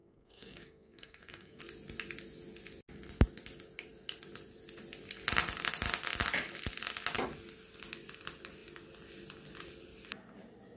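Mustard seeds, urad dal and dried red chillies spluttering in hot oil in a small pan: fast, irregular popping and crackling. About five and a half seconds in, curry leaves hit the oil and a louder sizzle takes over for a couple of seconds. The popping dies down near the end.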